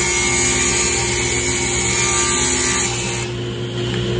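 Table saw ripping a strip of plywood: the blade cuts steadily, and about three seconds in the cut ends and the saw runs on freely, quieter.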